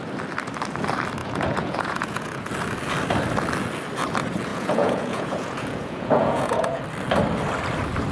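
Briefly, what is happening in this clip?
Irregular crunching footsteps on a shell-and-sand shore.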